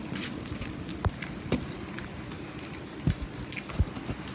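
A puppy eating from a food bowl: faint chewing with small clicks, broken by four sharper knocks between about one and four seconds in.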